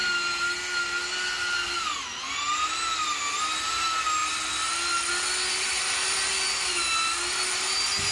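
An electric power tool running continuously with a steady whine. Its pitch sags briefly under load about two seconds in and again about seven seconds in.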